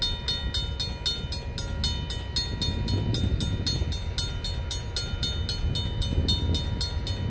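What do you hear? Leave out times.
Railroad crossing warning bells, including a Safetran mechanical bell, ringing rapidly and without a break.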